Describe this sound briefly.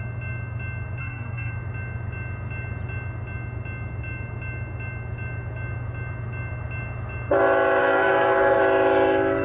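BNSF freight train's diesel locomotives rumbling steadily and growing louder as the train approaches.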